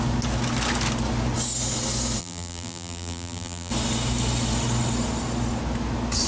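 Sharp hiss of gas rushing through the refrigerant charging line at a refrigerator compressor's service valve, starting abruptly about one and a half seconds in, breaking off briefly near the end and coming back, over a steady low hum.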